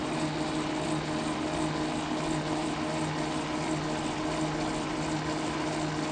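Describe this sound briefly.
Pedal-driven wheel and chain drive of a human-powered streamliner spinning fast on a warm-up stand.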